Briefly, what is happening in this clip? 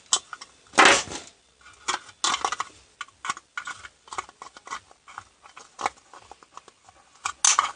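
Side-cutting pliers nipping off plastic inside a cordless drill battery pack case: a run of small clicks and cracks.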